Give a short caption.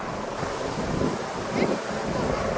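Jet airliner engines running with a steady rushing rumble and a faint whine, mixed with wind buffeting the microphone.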